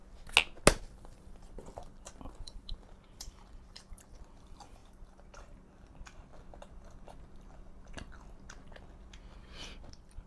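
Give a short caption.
Hard taco shells being bitten and chewed close to the microphone: irregular sharp crunches throughout.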